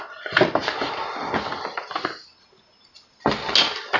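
Rustling and light clicking of something being handled for about two seconds, followed by a few sharp clicks near the end.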